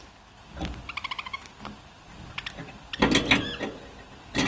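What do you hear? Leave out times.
Budgerigars chirping and chattering in quick clicks and short warbles.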